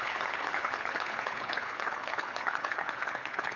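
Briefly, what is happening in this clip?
Large audience applauding.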